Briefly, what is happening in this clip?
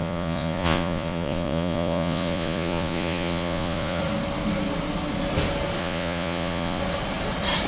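Steady mechanical hum of a drum coffee roaster running, holding several constant tones.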